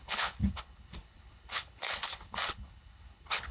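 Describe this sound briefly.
Plastic twisty puzzles being turned quickly by hand during speedsolving: a fast, irregular run of sharp plastic clicks and clacks.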